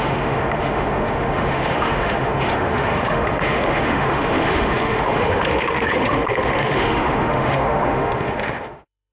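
Shallow lake water lapping and splashing close to the microphone, with scattered small splashes and a steady low hum underneath; it fades out near the end.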